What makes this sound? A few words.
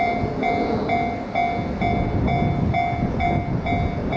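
freight train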